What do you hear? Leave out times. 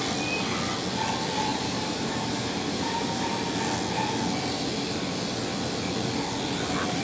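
Steady whir of electric grooming equipment running.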